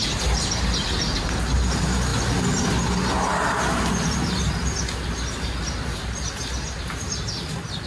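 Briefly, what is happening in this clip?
Small birds chirping.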